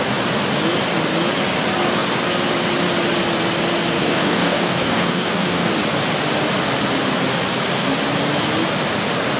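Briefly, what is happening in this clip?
Large waterfall: falling water rushing in a steady, even hiss, unchanging throughout.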